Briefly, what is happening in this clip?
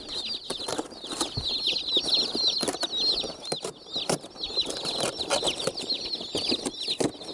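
Dense, continuous peeping of a boxful of day-old Freedom Ranger chicks, many short falling chirps overlapping, with scattered clicks and scrapes as the cardboard shipping box is cut open.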